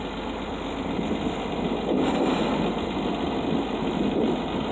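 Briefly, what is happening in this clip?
John Deere 7020's turbocharged six-cylinder diesel engine running at low speed.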